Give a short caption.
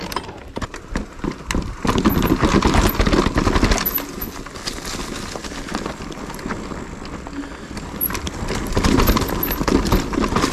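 Mountain bike riding over rough, rocky trail: tyres crunching on stones and the bike rattling in a fast, uneven run of knocks and clatters.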